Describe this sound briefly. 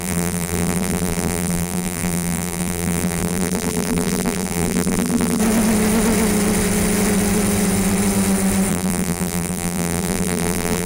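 Quadcopter's electric motors and propellers droning, heard from the aircraft's own onboard camera.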